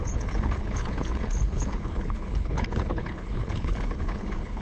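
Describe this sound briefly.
A mountain bike descending a dirt singletrack: knobby tyres rolling over the trail and wind rushing over the microphone, with occasional clatter from the bike over rough ground.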